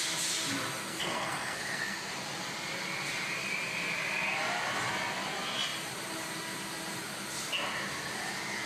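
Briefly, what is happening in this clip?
CNC metal-spinning lathe forming an eighth-inch aluminium blank over a mandrel.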